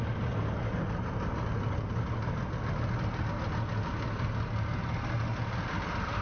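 An engine running steadily at a constant speed, a continuous low hum under a dense rushing noise.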